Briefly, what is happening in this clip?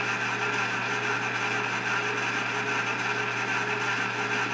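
Atlas horizontal mill running with its power feed engaged, while the Taig-motor vertical milling head spins an end mill through a light pass of about 0.002 in on a piece of scrap.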